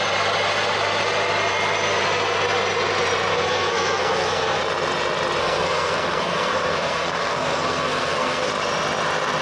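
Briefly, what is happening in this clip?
Pilatus PC-6 B2-H4 Turbo Porter's PT6A turboprop engine and propeller running at taxi power.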